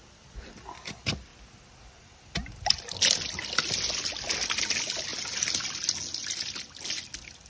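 Water rushing out of an inground pool's wall return fitting as the rubber test plug is pulled, releasing the pressure-tested return line. A few clicks as the plug is worked loose, then a gush starts about two and a half seconds in, runs for several seconds and tapers off near the end.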